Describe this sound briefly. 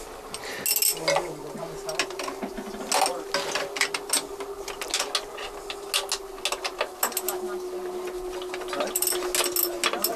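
Irregular clicks and metallic clinks of a socket ratchet with an extension working the mounting bolts of a marine diesel's starter motor.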